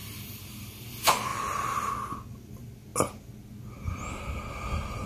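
A person drawing on a portable vaporizer and breathing the vapour out. A sharp click comes about a second in, followed by a short airy hiss, then a second click around three seconds in, and a breathy rush near the end.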